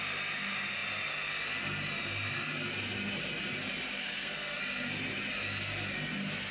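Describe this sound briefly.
A few soft handling knocks.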